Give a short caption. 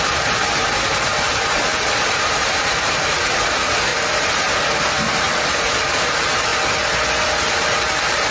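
Carriage sawmill cutting a tree-of-heaven log, the saw blade and machinery running with a steady, loud noise as the carriage feeds the log past the blade.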